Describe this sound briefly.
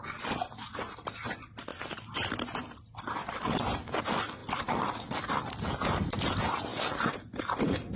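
Thick freezer frost being crushed close to the microphone.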